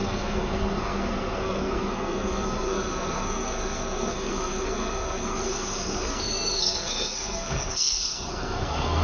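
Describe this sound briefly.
City buses and trolleybuses in street traffic at a kerbside stop, running steadily, cut together from several clips.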